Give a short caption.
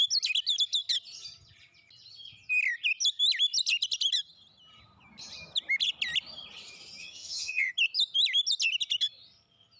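Oriental magpie-robin singing in full voice.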